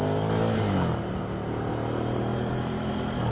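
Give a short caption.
Exhaust of a Ducati Scrambler Full Throttle's air-cooled L-twin while riding.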